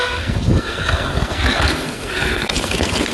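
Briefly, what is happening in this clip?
Mountain bike rolling over a rough dirt trail: wind rumbling on the camera microphone with the irregular rattle and clatter of the bike over roots and stones.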